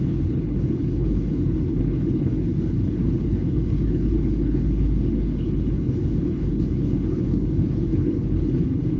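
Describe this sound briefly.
Steady low rumble inside the cabin of a Boeing 737-800 in flight: the drone of its two CFM56-7B engines and the airflow over the fuselage, heard from a window seat by the wing.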